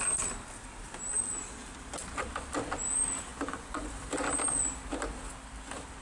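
Plastic fuel caps being handled after refuelling a backpack leaf blower: scattered light clicks and knocks as the jerry can cap is closed and the blower's fuel tank cap is screwed on. A faint high chirp repeats about every second and a half.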